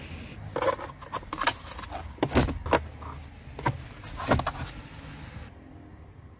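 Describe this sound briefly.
Inside a car cabin: a low steady rumble.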